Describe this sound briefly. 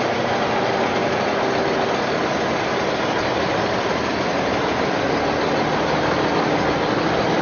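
Vintage Brockway trucks driving past one after another, a steady mix of engine and road noise.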